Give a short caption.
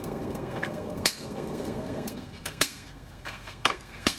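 Charcoal forge with a steady rush of its air blast while the steel blade heats, broken by scattered clinks of tongs, blade and coals.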